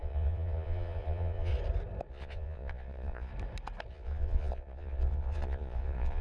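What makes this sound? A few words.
bicycle ride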